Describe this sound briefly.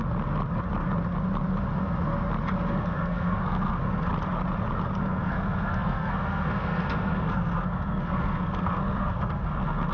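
Stock hatch race car driven hard on a dirt track, heard from inside its stripped cabin: a loud, steady engine and road rumble, with the engine note rising and falling now and then.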